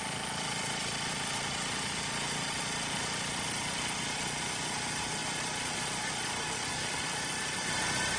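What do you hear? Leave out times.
Small Honda motorcycle engine running steadily as it rides, heard close from a camera mounted on the bike, with wind and road noise.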